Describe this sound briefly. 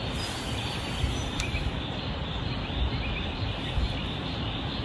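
Outdoor bush ambience: a steady background hiss with scattered short, faint bird chirps.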